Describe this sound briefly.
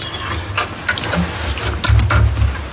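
Scattered light clicks and knocks of metal parts being handled while a sharpening jig is set against a bench grinder's wheel, with a low rumble in places.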